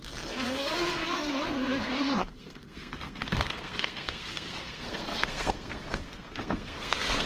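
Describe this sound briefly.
Tent door zipper being pulled open, a scratchy rasping run with fine clicks.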